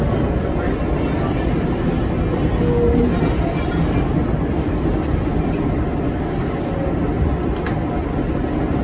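Interior running noise of a New York City 4 train subway car moving along the track, heard from inside the car: a steady low rumble.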